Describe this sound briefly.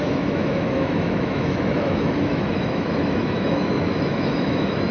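R143 subway car running on the rails, heard from inside the car.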